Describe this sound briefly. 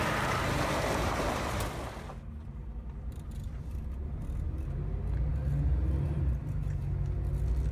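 Scania heavy trucks' diesel engines running as they pull away and drive past, the engine note rising and falling with the revs, with tyre and road noise.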